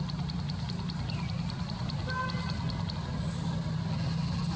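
A motor engine idling steadily with a low hum, and a faint fast high ticking about eight times a second over the first few seconds.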